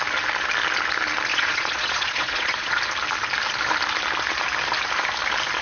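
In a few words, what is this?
frying oil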